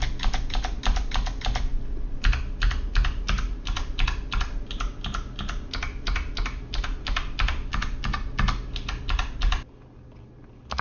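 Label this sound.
mechanical keyboard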